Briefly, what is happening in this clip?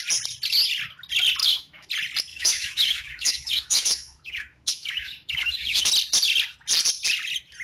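A group of pet budgerigars chirping and singing in a rapid, continuous, high-pitched chatter.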